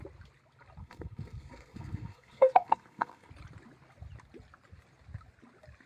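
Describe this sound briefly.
Small waves lapping and splashing at the water's edge of a lake, with gusts of wind buffeting the microphone on and off.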